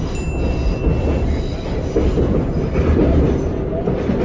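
Metro train running, heard from inside the carriage: a steady low rumble, with thin high wheel squeals in the first second or so.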